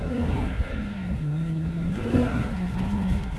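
BMW E30's engine running hard, its revs rising and falling repeatedly as the car is thrown through turns, heard from inside the cabin.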